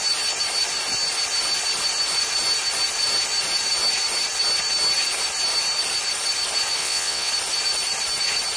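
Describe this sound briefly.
Compressed air hissing from a blow nozzle with a steady high whistle, blowing dust out of a tractor's air filter.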